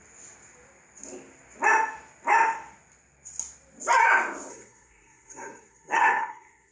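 Puppy barking in play: a series of short, high yapping barks starting about a second in, uneven in loudness, with one longer bark about four seconds in.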